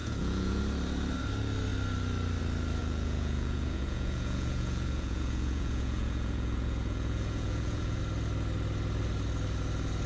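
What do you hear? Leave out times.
Triumph Scrambler 1200XE's 1200 cc parallel-twin engine running with a low, steady note.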